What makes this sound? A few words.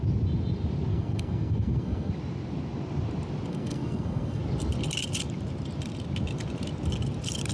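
toy cars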